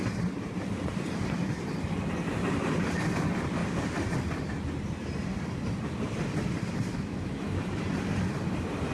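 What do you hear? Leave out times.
Freight train cars rolling past at close range: a steady, loud rumble of steel wheels on rail.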